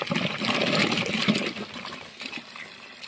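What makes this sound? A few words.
water splashing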